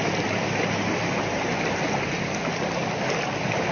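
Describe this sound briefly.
Small sea waves washing against a rocky shore.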